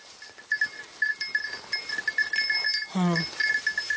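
Small collar bell on a hunting pointer tinkling in quick, irregular jingles as the dog steps through grass. A short voice call comes about two and a half seconds in.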